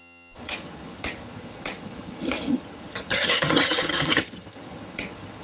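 A few sharp, short clicks, roughly half a second apart, with a burst of hissing noise lasting about a second in the middle and two more clicks near the end.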